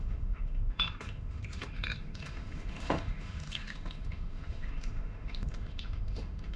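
Shaoxing rice wine poured from a bottle into a glass of ice: liquid trickling and dripping, with scattered small clicks.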